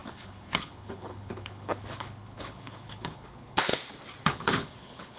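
Pneumatic air stapler firing staples to fasten a dirt bike seat cover to the plastic seat base: several sharp snapping shots, the four loudest in the second half.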